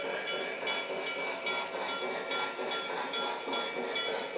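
Lionel Legacy O-scale Pennsylvania Railroad B6sb steam locomotive model running on its track: its onboard sound system plays a steady, rhythmic steam-engine sound over the rolling of the wheels on the rails.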